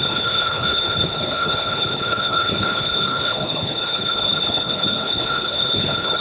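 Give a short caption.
Subway train running.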